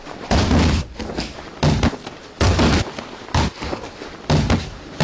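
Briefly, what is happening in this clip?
Judo throws landing on the mat.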